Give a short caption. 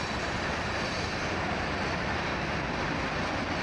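Freight train of tank cars and hopper cars rolling past.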